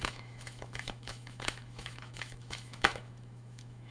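A tarot deck being shuffled overhand by hand: an irregular patter of soft card clicks and slides, with one sharper snap about three seconds in. A steady low hum runs underneath.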